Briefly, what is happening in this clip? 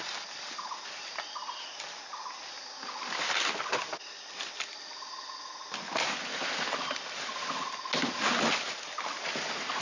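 Large fresh banana leaves rustling and crackling as they are handled and shifted, in irregular bursts, with some movement through dry leaf litter. A steady high insect buzz runs underneath.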